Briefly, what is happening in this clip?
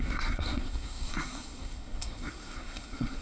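Leaves and branches rustling and scraping as someone pushes through dense bushes.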